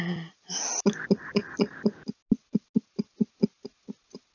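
A woman's voice in a run of short, evenly spaced vocal pulses, about four a second, fading over about three seconds, after a drawn-out falling hum at the start and before a breathy exhale near the end.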